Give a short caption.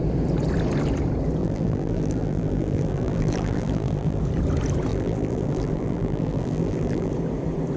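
Choppy sea water lapping and sloshing around a wading angler, with wind on the microphone and a steady low hum like a boat's engine. Several short splashes break through it.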